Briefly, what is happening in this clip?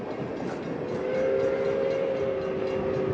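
Pere Marquette 1225, a 2-8-4 Berkshire steam locomotive, sounding its chime whistle over the steady noise of the moving train.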